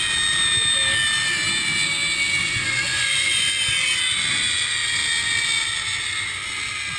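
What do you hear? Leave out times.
Zip line trolley pulleys running along the steel cable, a whine of several high tones slowly falling in pitch and getting quieter, over wind rumble on the microphone.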